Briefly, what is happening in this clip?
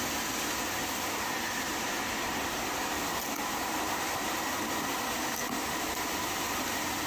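White plastic packing straps on a cardboard box snapping as they are cut: four sharp snaps.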